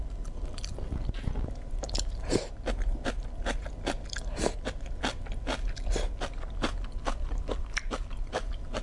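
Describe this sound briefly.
A person chewing and biting soft, saucy meat close to the microphone.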